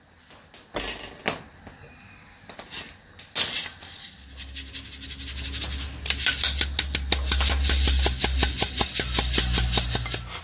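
A round metal sieve of flour-and-butter crumb being tapped by hand to sift it, a fast, even run of ticks at about seven a second over a low rumble of handling. A few scattered knocks come before the tapping starts.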